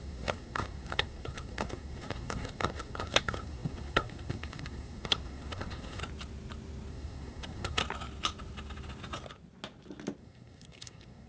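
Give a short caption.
Plastic knife scraping and tapping at pressed eyeshadow in a palette: an uneven run of small scratches and clicks.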